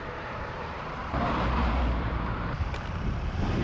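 Roadside car and traffic noise with wind rumbling on the microphone, a steady noise that swells louder for about a second and a half from just over a second in.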